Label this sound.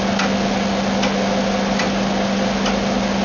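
clock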